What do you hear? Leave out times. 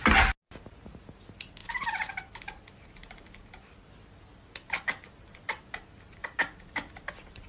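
A cat's short meow, with sharp clicks before it and a run of irregular sharp clicks after it.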